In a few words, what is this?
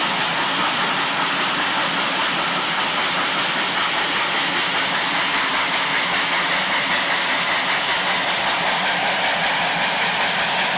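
car wind noise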